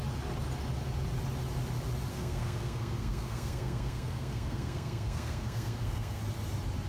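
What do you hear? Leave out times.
Gillig BRT transit bus heard from inside the cabin: low engine and drivetrain rumble with road noise.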